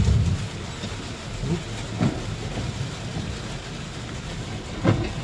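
Steady rain falling on a vehicle's roof and windshield, heard from inside the cab, over a low rumble, with brief knocks about two seconds in and again about five seconds in.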